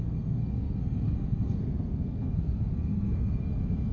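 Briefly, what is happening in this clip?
Cabin noise inside an Airbus A340-600 landing: a loud, steady rumble of engines and airflow.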